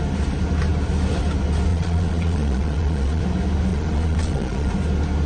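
A steady low machine hum runs throughout, with a couple of faint rustles as a knotted shirt hem is untied.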